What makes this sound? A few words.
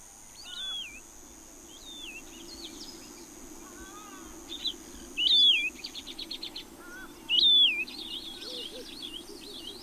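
bird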